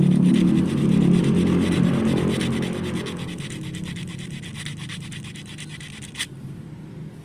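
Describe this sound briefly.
Coarse sandpaper rubbed back and forth by hand over the metal thread guides of a sewing machine's upper tension assembly, a rapid scratching. This smooths the rough thread path that makes the upper thread twist and break.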